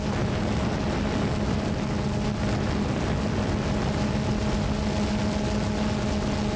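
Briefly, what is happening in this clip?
DJI Phantom 2 quadcopter's electric motors and propellers, heard from the camera mounted on the drone, making a steady buzz in flight over a hiss of rushing air.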